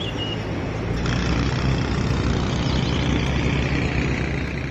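A vehicle engine running steadily under a wide rushing noise, getting a little louder about a second in.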